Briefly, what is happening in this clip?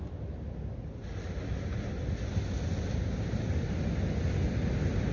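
Surf washing up the beach.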